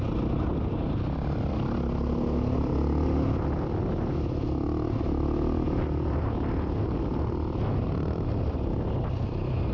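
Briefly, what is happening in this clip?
KTM four-stroke dirt bike engine running loud and continuous while being ridden, its note rising and falling with the throttle.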